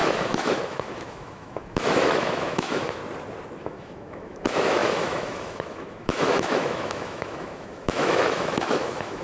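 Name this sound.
fireworks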